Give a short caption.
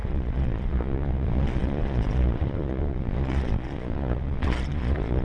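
Mountain bike descending a rough dirt forest trail at speed: heavy wind buffeting the helmet camera's microphone over the rumble of the tyres, with a few sharp rattles as the bike hits bumps.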